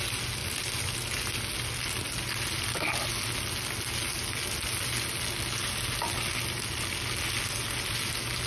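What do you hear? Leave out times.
Marinated chicken strips sizzling steadily in hot olive oil in a frying pan, with a spatula stirring and scraping through them a few times.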